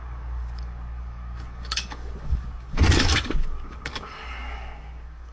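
A kick-start attempt on a pit bike's 170 cc engine that does not catch: a few light clicks and one loud, short bang about three seconds in, the engine backfiring through the carburettor, which the rider puts down to ignition timing set too early.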